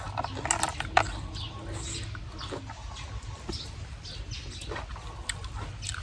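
Eating sounds close up: blood cockles and salad picked by hand from a plate and chewed, with scattered small clicks from the shells and the mouth, the loudest about half a second in.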